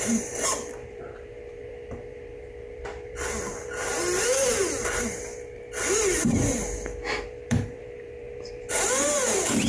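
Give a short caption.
Small electric RC motor, run through an ESC waterproofed with Plasti Dip and held underwater, whining in several throttle bursts whose pitch rises and falls.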